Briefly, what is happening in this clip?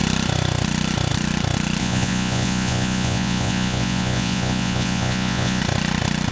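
Troy-Bilt Horse tiller's 8 hp Kohler Magnum single-cylinder engine, pull-started on propane through a conversion kit.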